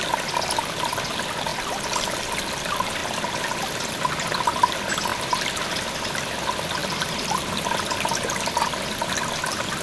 Steinbach, babbling brook, WLD - Steinbach, babbling brook
Steinbach, babbling brook, WLD